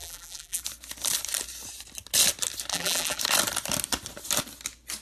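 Trading card pack wrapper being torn open and crinkled by hand, an irregular crackle that is loudest in the middle and fades out near the end.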